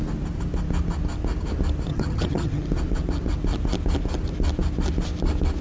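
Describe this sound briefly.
Pencil scratching across paper in quick, irregular short strokes as lines are sketched, over a low steady hum.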